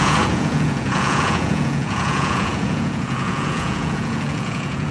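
125 kVA Cummins diesel generator set running at a steady speed just after its self-start, heard through its sound-proof canopy.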